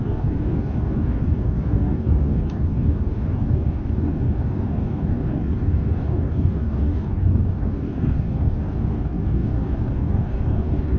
Soundscapes > Indoors
Airplane rolling and take off from the passenger seat
The sound of the airplane rolling and taking off. You can also hear the sound of the airplane retracting the wheels at #0:37 and the flaps at #1:48 Recorded with Tascam Portacapture X6